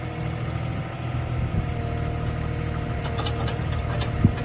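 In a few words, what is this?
mini excavator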